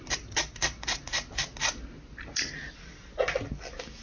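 Nail buffer block rubbed back and forth over a fingernail in quick, even strokes, about five a second, roughening the nail to remove its shine so the press-on will adhere. The strokes stop about two seconds in, followed by a single brief sharper sound.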